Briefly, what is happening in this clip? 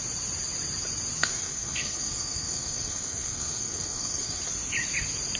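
Steady, high-pitched chorus of insects in tropical forest, a continuous buzz with no breaks. A few brief bird chirps and several sharp clicks sound over it.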